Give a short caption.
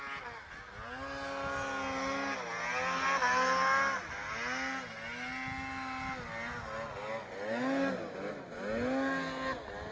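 Snowmobile engine revving up and down as it is ridden through deep powder.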